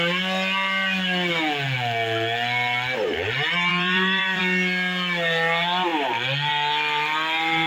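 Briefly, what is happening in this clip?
Two-stroke chainsaw running at high revs while cutting into a tree trunk.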